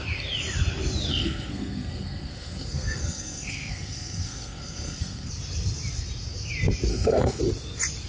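Steady high buzz of insects with a few short falling chirps. About six and a half seconds in come two loud dull thumps half a second apart.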